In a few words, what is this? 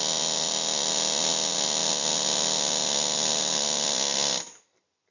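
air hammer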